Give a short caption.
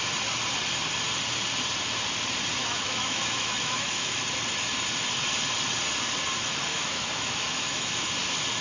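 Airbus EC135 air-ambulance helicopter running on the ground with its turbines at idle. It makes a steady high whine of several tones over a constant rushing noise.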